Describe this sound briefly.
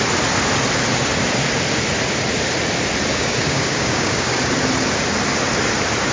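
Rain-swollen river torrent at a waterfall, muddy floodwater rushing past in a steady, loud, dense rush.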